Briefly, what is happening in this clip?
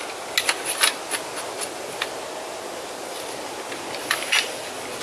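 Metal tent poles clicking and clinking as they are handled and fitted together: a scatter of sharp clicks.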